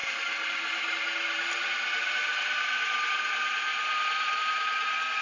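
LG front-loader direct-drive washing-machine motor spinning up on its spin cycle, turning a step-up gear drive: a steady mechanical whine made of several tones.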